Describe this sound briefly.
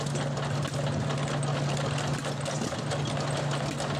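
Antique stationary gas engine running and driving a flat-belt corn sheller, a steady low hum under continuous mechanical clatter and knocking.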